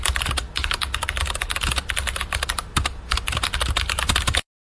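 Rapid typing on a computer keyboard: a dense, fast run of key clicks that stops abruptly near the end.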